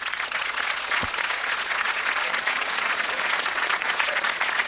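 Audience applauding steadily, a dense crackle of many hands clapping, with a brief low thump about a second in.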